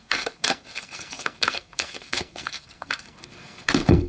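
A deck of oracle cards shuffled by hand: a run of quick, irregular card snaps and flicks, with a louder thump near the end as cards are put down on the table.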